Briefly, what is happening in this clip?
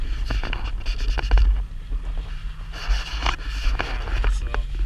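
Vehicle cabin noise while driving slowly over a rough dirt road: a steady engine hum under a low rumble, with frequent knocks and rattles as the vehicle jolts over rocks and ruts.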